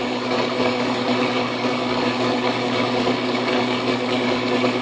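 Atlas metal lathe running steadily, its chuck spinning a black-pipe workpiece: an even motor and drive hum with a few steady tones.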